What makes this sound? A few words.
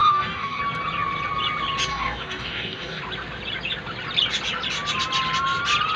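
budgerigar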